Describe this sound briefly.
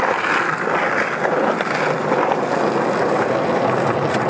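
Skateboard wheels rolling steadily on an asphalt path.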